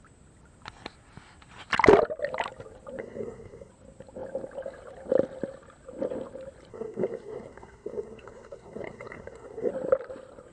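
A camera plunges under the river surface with a splash about one and a half seconds in, then records muffled underwater sound: a steady hum with irregular sloshing thumps about once a second as someone wades over the riverbed.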